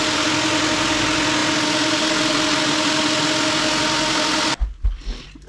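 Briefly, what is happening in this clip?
Large electric floor sander running steadily on a parquet floor.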